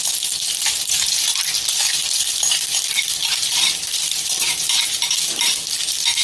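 Noodle-and-egg cutlet mixture sizzling and crackling as it fries in hot olive oil on a non-stick tawa, with a few sharper clicks as it is pressed into shape in the pan.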